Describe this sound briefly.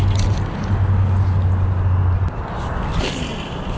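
Wind buffeting the action-camera microphone as a continuous low rumble.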